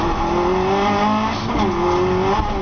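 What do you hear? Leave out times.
Subaru Impreza WRX STI's turbocharged flat-four engine under hard acceleration on a hill climb, the revs climbing and dropping again several times as it shifts gears.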